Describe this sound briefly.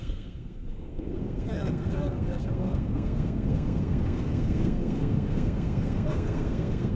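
Wind buffeting the camera microphone in paraglider flight.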